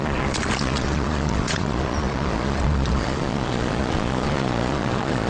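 Wind buffeting the microphone over the steady wash of surf, with a few short clicks about a half and one and a half seconds in.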